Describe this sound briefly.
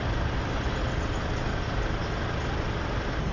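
Steady road traffic noise: a continuous rush of passing cars at an even level.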